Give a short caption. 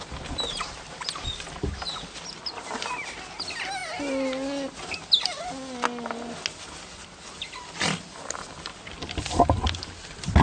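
Asian small-clawed otters scrabbling at and tearing into a cardboard box, with irregular knocks, scrapes and rustles of the cardboard and scattered short high-pitched chirps.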